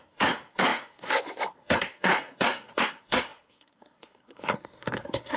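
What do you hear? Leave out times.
Hammer striking a metal tin can over and over.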